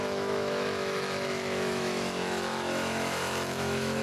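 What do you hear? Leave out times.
Holden Commodore doing a burnout: the engine is held at high revs with the rear tyres spinning.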